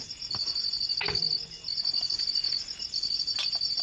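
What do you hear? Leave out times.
Raw chicken being chopped into pieces with a large knife on a wooden log stump: about eighteen sharp chops at an uneven pace.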